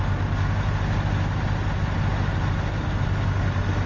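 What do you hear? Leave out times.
Engine of a REED A30HP trailer concrete pump running steadily at a constant speed while pumping concrete, a low, even drone.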